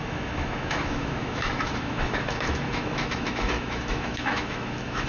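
Scattered light clicks and taps of skirted bass jigs being handled and set down in a clear plastic compartment tackle tray, over a faint steady hum.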